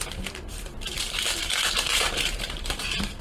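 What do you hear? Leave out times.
Hands unsealing and opening a cardboard trading-card hobby box and its wrapped packs: crinkling and tearing of plastic wrap, with scattered sharp taps and knocks of cardboard being handled.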